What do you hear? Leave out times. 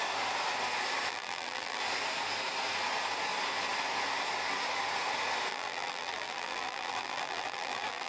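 Handheld electric hair dryer blowing steadily.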